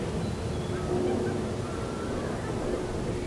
La Courneuve, France - Espaces Calmes - Parc Départemental Georges-Valbon